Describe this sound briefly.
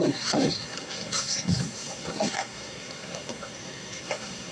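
Cardboard packaging being handled and opened: a scatter of light taps, scuffs and card rustles.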